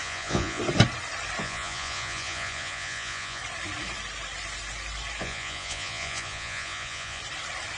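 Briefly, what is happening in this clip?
Tomato sauce sizzling steadily in hot onion oil in a frying pan.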